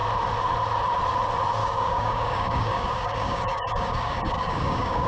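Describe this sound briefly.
Wind rush and road rumble on the microphone of a bicycle-mounted camera riding in a racing pack at about 30 mph, with a steady hum.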